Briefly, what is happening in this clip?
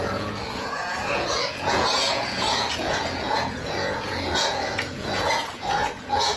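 A group of pigs eating at a round feeder.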